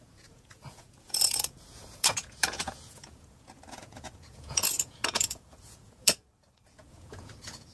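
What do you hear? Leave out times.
Scattered metallic clicks and clinks of a socket wrench on the steel nuts of a motorcycle's rear sprocket as they are undone, coming in short clusters with pauses between.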